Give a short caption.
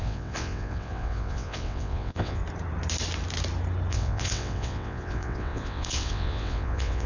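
Marinated meat being pushed onto metal skewers.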